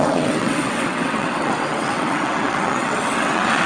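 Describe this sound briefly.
Model turbine engine of a Sebart Avanti S RC jet running at high power.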